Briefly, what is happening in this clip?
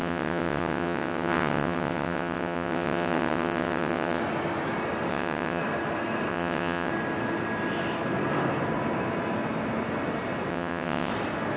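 Rail-mounted container gantry crane working while it hoists a container.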